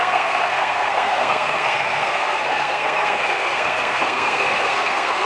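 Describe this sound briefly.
H0-scale model freight train running along the track, a steady rattle of its metal wheels on the rails.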